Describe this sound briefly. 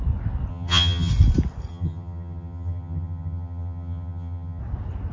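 Low wind rumble on the microphone.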